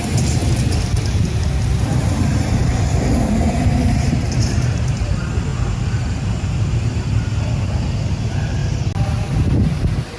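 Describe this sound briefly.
Recorded dinosaur roars and growls played over outdoor loudspeakers, a deep, low sound.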